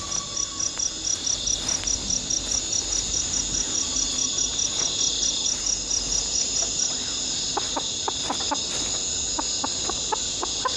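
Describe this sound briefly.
Night insect chorus.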